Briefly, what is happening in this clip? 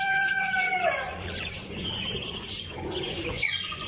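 A flock of budgerigars chirping and chattering without a break.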